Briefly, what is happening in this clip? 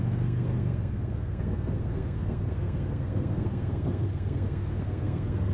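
Harley-Davidson Road Glide's V-twin engine running steadily at cruising speed, with wind rushing over the microphone.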